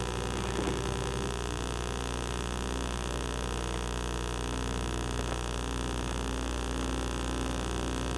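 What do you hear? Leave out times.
Steady electrical mains hum with background hiss, the noise of poor-quality audio dubbed from VHS through old capture hardware.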